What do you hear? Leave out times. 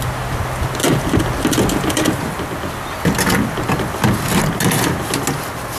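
Round metal sieve knocking and scraping on the rim of a plastic bucket as it is shaken and set back down to strain wet mud.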